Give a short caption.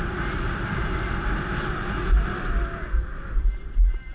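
A pony galloping, heard through a camera worn by the rider: a fast, rhythmic low thudding of hoofbeats and the camera jolting, with sharp knocks and clicks throughout.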